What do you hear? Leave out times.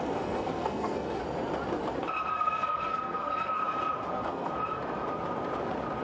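Kurobe Gorge Railway's 762 mm narrow-gauge trolley train running with a steady rumble and rattle.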